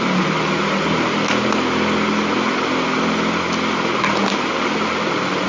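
Steady background hiss with a low hum, broken twice by a pair of short sharp clicks about a quarter second apart, about a second in and again about four seconds in.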